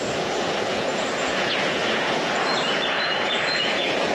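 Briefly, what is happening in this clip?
Outdoor ambience: a steady background hiss.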